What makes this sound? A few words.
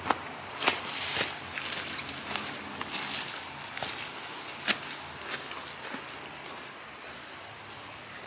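footsteps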